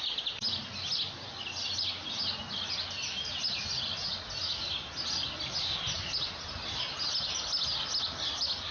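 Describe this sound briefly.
Small songbirds calling.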